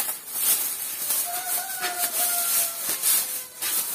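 Clear plastic bag crinkling and rustling as it is pulled and stretched off a PC case. About one and a half seconds in, a rooster crows once, faintly, for about a second.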